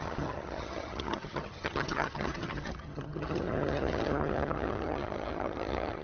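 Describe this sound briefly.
Rigid-fork fat bike rolling along a snowy trail: tyres crunching through the snow, with many short clicks and knocks as the bike rattles over bumps, and wind on the microphone.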